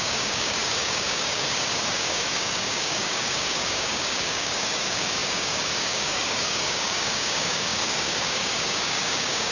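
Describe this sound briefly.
Connestee Falls waterfall: a steady, unbroken rushing hiss of falling water.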